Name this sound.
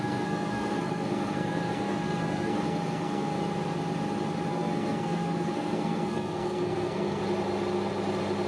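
lathe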